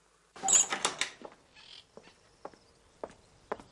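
A sudden burst of rustling about half a second in, lasting about a second, followed by four or five light, sharp clicks roughly half a second apart.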